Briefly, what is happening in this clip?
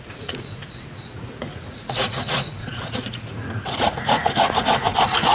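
Peeled raw cassava being grated on a plastic box grater.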